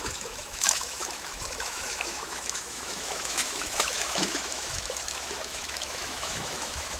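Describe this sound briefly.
Calm sea water lapping and trickling among shoreline rocks, with small splashes and gurgles.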